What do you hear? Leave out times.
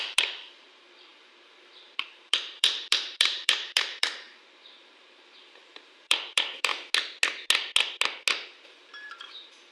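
A hammer beating on a wooden handle set against the black ABS sensor cap of a wheel hub bearing, driving the new sensor into the hub.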